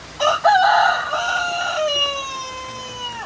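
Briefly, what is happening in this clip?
Rooster crowing close by.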